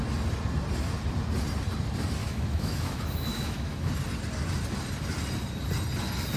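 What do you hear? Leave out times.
Freight train passing close by.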